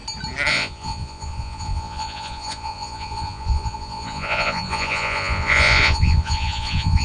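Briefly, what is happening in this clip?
Sheep and goats of a flock bleating, several separate calls one after another, over low rumbling noise.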